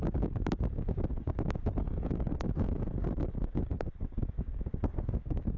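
Wind buffeting the microphone of a camera held out of a moving vehicle: a loud, heavy low rumble with frequent sharp crackling pops.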